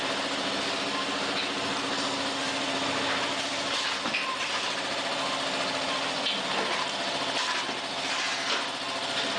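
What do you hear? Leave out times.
Automatic carton case-packing machine running: a steady hum from its motors and conveyor with a couple of fixed tones, overlaid by frequent irregular clacks and knocks from its moving parts and air cylinders.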